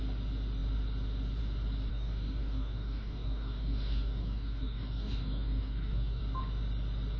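A steady low hum, with faint brief rustles of tarot cards being handled about four and five seconds in.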